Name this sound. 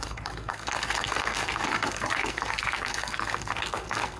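applause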